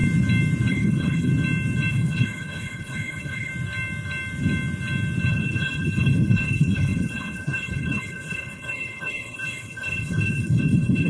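Railroad grade-crossing warning bell ringing rapidly and steadily, stopping near the end, over a low rumble.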